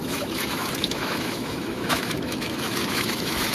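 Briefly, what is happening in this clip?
Steady rush of river water, with plastic chip packets and a plastic carrier bag crinkling and crackling as they are gathered up and stuffed together.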